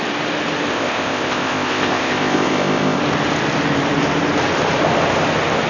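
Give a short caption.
Steady rush of water along the hull of a large container ship passing close by.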